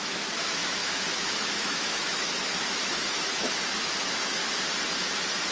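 Steady low hiss of the recording's background noise, with one faint short tick a little past the middle.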